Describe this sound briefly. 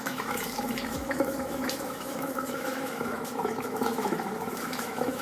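Tap water running into a bathroom sink, with lukewarm water splashed onto the face by hand while rinsing the face.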